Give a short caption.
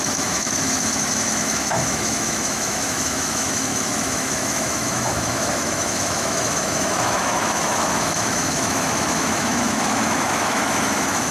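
A motor running steadily.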